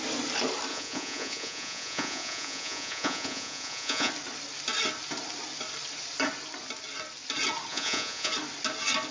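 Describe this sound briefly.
Mutton pieces and onions sizzling in a large metal pot while a long metal spoon stirs them, scraping and knocking against the pot now and then. The meat is being browned dry, before any water goes in.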